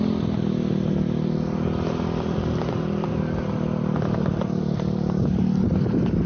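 A small engine running steadily, with light clattering and rattles over it; the sound cuts out for an instant near the end.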